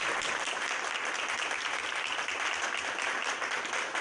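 Audience applauding, many hands clapping at once in a dense, steady stream of claps.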